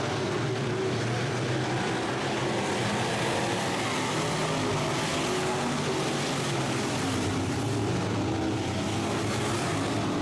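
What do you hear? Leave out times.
A pack of dirt-track sport modified race cars' V8 engines running hard at racing speed, a loud, continuous engine sound that swells and eases slightly as the cars circle the oval.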